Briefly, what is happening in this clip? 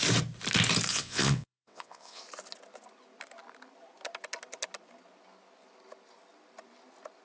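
Hands squeezing and kneading slime, making quick sharp clicks and pops in irregular clusters as trapped air bursts.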